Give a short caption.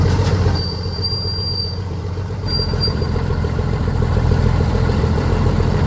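Vehicle engine running steadily, its loudness dipping and rising a few times, with short high-pitched squeals now and then.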